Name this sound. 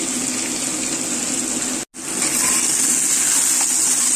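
frying food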